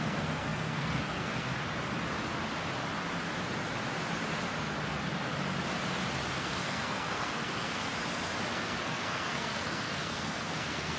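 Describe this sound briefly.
Road traffic: a steady wash of engine and tyre noise with a broad hiss, the low engine hum swelling and easing as vehicles pass.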